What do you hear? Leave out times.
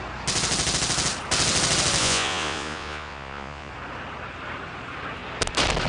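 Gunfire.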